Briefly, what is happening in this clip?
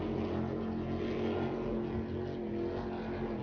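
Offshore racing powerboats' engines running at speed out on the water, a steady drone of several engine tones that shift in pitch.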